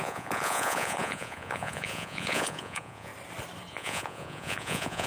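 Handling noise from a phone camera being moved and set down: scattered clicks and knocks, with a burst of rustling about half a second in.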